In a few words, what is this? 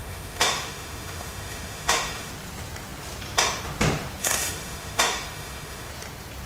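ticking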